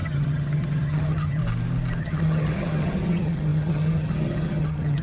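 Semi-truck diesel engine heard from the cab. It is idling, then revs up about a second in, holds for a couple of seconds, and drops back to idle near the end, as the tractor-trailer is backed into a parking spot.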